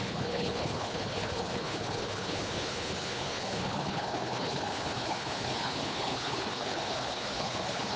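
Small engine running steadily under load, driving a portable rice thresher's drum and double blower fans, with a dense, even whirring noise on top of the engine.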